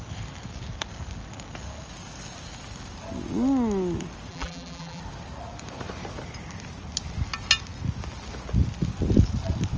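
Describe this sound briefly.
Chicken drumsticks and corn sizzling and crackling on a barbecue grill, with scattered sharp clicks and pops.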